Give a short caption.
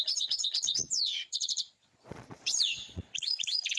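Agate canary singing: long phrases of fast trills and rolling repeated high notes, broken by short pauses.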